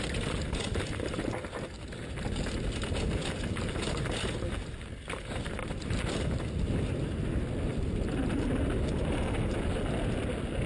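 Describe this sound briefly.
Mountain-bike descent heard from a helmet-mounted GoPro: a steady rush of wind and tyres on dirt, broken by many short knocks and rattles as the 2010 Cove Shocker full-suspension bike runs over roots and rocks.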